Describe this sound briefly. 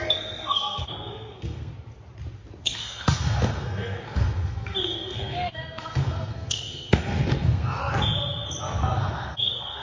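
Indoor volleyball rally: the ball is struck by hands and forearms with sharp smacks, sneakers give short high squeaks on the hardwood floor, and players call out, all echoing in a large gym hall.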